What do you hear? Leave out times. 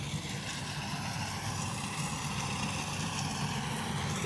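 An engine running steadily.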